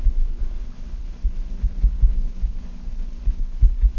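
Irregular low thuds from a stylus writing on a tablet, over a steady low electrical hum.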